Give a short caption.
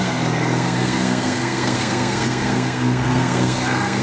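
Big modified trucks' engines running steadily.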